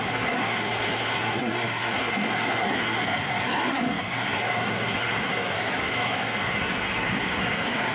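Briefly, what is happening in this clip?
2005 John Deere 4720's turbocharged four-cylinder diesel running as the tractor drives on gravel and works its front loader, with a steady high whine over the engine and a few knocks.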